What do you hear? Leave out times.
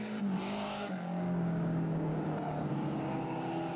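Several dirt-track race car engines running together around the oval, their overlapping pitches rising and falling as the cars accelerate and lift through the turns.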